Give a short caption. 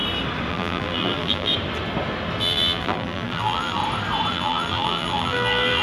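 Dense city traffic with a near-constant chorus of vehicle horns.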